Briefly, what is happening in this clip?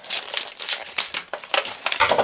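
Stiff plastic blister packaging crinkling and crackling as it is cut and pried open with snips, a quick run of sharp clicks and crackles.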